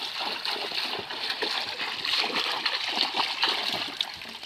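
Water splashing as feet wade through shallow, muddy water, an irregular run of splashes.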